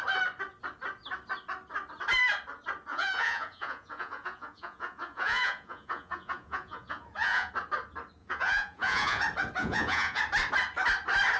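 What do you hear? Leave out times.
A flock of hens clucking, with chicks peeping among them. The calls come in quick, overlapping runs with a few brief lulls.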